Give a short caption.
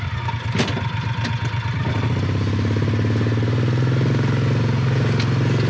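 Gator utility vehicle driving uphill on a dirt forest trail.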